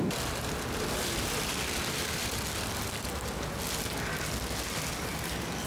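Thin plastic sheeting crinkling and rustling as it is pulled off a clay sculpture, with one sharper crackle near the end.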